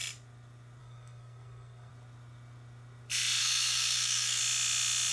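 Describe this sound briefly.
A large disc sander is switched on and its motor spins up to a steady hum. Wood is pressed against the spinning sanding disc in several grinding passes of different lengths.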